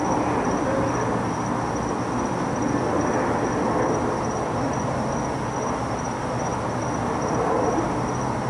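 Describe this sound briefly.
Steady high-pitched insect chirping over a low background rumble.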